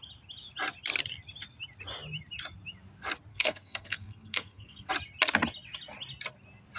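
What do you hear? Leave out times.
A Tech Deck fingerboard clacking on a hard tabletop: a string of irregular sharp clicks as the tail is popped, the board flips and its wheels land, over and over in repeated flip-trick attempts.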